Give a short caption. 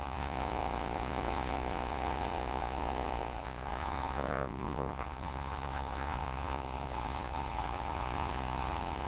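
Single motorcycle engine running steadily at low trail speed over a rough dirt track.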